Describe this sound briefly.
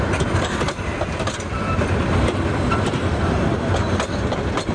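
Bangladesh Railway intercity passenger coaches (a PT INKA rake) rolling past on the track. Their wheels make a steady rumble on the rails, with repeated clacks over the rail joints.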